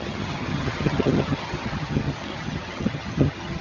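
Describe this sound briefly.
Small Gulf of Mexico waves washing onto a flat sandy beach, with wind buffeting the microphone in irregular gusts.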